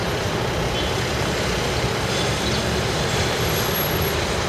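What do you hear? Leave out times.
Steady urban road-traffic rumble, a continuous even wash of noise with no single event standing out.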